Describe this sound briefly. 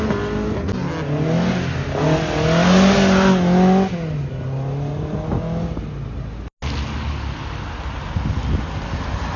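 Mk1 Ford Escort's engine revved hard several times as it pulls away.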